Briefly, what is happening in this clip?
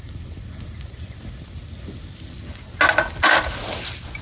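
Glass pot lid clinking against metal skewers and a cooking pot.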